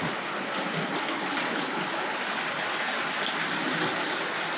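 Tri-ang Hornby M7 tank locomotive model running with its coaches on the track: a steady whirring rattle of the electric motor and metal wheels on the rails, with one faint tick about three and a half seconds in.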